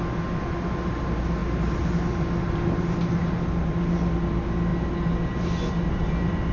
St Patrick Station, Toronto, ON, Canada - Toronto Subway, from St. Patrick to Spadina
Recorded while taking a TTC subway train from St. Patrick station to Spadina station.
Ontario, Canada, 9 October 2019